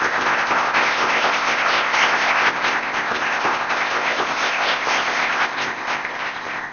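Audience applauding, an even wash of clapping that cuts off abruptly at the very end.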